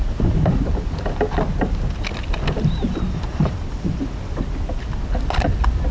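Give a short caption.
Water slapping against a fishing kayak's hull over a steady low rumble, with scattered small clicks and taps throughout.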